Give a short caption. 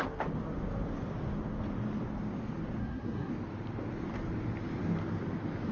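Outdoor city ambience: a steady low rumble of traffic.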